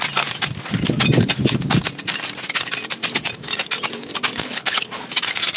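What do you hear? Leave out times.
Broken brick fragments clinking and scraping as they are picked up by hand and stacked on dry dirt, in irregular clusters of sharp clicks.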